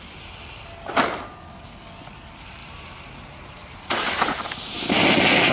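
A ground fountain firework catching about three and a half seconds in: a sudden loud hiss of spraying sparks that swells louder a second later and keeps on. A brief sharp sound comes about half a second in.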